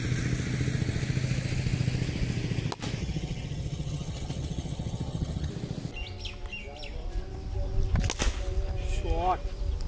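Black Mamba cricket bat striking a ball twice: a light knock about three seconds in and a sharp, loud crack a little after eight seconds. A steady low hum runs under the first half, and voices call out near the end.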